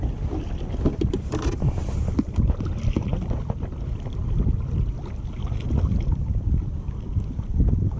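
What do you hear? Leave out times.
Wind rumbling on the microphone over water sloshing against an inflatable boat's hull.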